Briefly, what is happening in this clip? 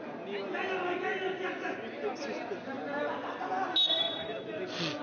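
Many voices chattering and calling out in a large hall.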